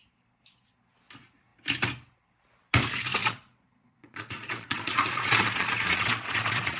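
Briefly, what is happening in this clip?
Plastic Hot Wheels toy track set being played with: sharp clicks and knocks from the car launcher and a die-cast toy car clattering along the plastic track.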